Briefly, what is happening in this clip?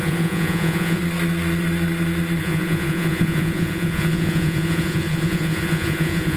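Tricopter's electric motors and propellers running, heard close from the onboard camera: a steady buzzing hum that wavers slightly in pitch as the throttle changes.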